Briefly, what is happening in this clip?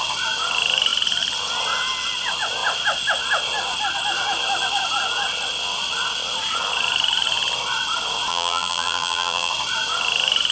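A chorus of frogs croaking in quick rattling trains over a steady high-pitched hum.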